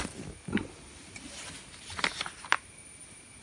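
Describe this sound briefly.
Notebook paper pages rustling and crinkling as they are turned and handled.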